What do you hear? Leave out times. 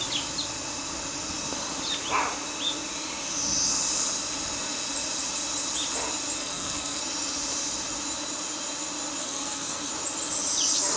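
Forest ambience of insects trilling steadily and high-pitched.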